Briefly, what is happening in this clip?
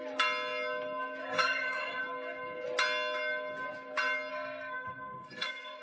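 A single church bell tolling at an even, slow pace, about fifteen strikes with its deep hum ringing on between them.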